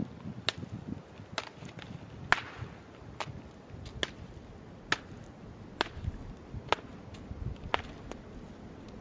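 A series of short, sharp clicks or slaps, about one a second, nine in all.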